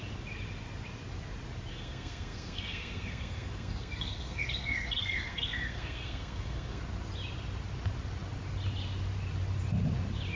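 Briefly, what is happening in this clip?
Woodland songbirds singing: several songs made of quick series of short falling notes, with a few lower calls in between, over a steady low rumble of ambient noise.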